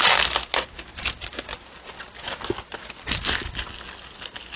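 Plastic wrapping crinkling and tearing as a tightly wrapped package is pulled open: a short louder rustle at the start, then faint, scattered crackles and small clicks.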